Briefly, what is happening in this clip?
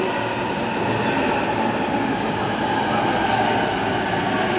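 JR Keihin-Tohoku Line E233-series electric commuter train running past.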